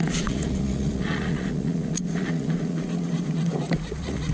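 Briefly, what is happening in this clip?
Bow-mounted electric trolling motor running with a steady hum.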